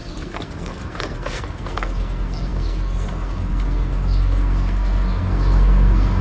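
Cat crunching dry kibble from a plastic food tray, in small sharp clicks and crunches. A low engine rumble swells from about two seconds in and becomes the loudest sound.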